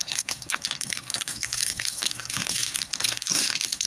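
Open wood campfire crackling, with quick irregular pops and snaps.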